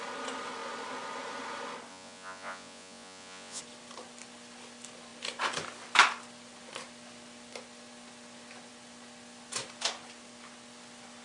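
Loose bark being picked and snapped off a green butternut bowl blank by hand: a scatter of short, quiet cracks and snaps, the loudest a little past halfway. A faint steady hum runs underneath, and a louder hum stops about one and a half seconds in.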